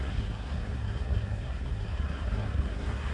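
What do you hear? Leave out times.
Diesel engine of a small dump truck carrying about three cubic metres of sand, running steadily under load as it drives slowly along a muddy track; an even drone with no revving.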